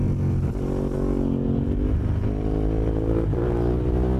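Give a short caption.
Ducati 916 Superbike's V-twin engine at racing speed, heard on board.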